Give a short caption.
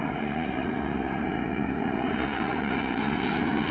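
Dornier 328 twin-turboprop landing, its engines and propellers growing steadily louder as it comes in.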